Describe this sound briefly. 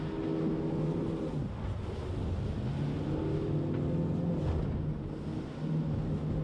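Skiboat's outboard motors running through the surf, the engine note swelling and easing in about three surges, over wind and water rushing past the hull, with a couple of brief slaps of water.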